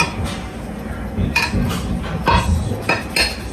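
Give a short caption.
Metal knife and fork clicking against a glass baking dish while cutting a baked banana bread. The clicks are sharp and irregular.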